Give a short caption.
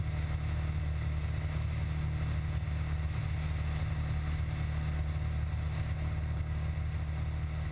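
Honda XR650L's single-cylinder four-stroke engine and road wind, heard as a steady low drone of the bike cruising at road speed.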